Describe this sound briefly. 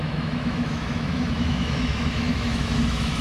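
1966 Chevrolet Nova's 408 cubic-inch small-block V8.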